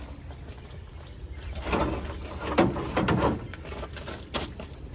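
A dove cooing a few times in the background, with a few light clicks over a low steady hum.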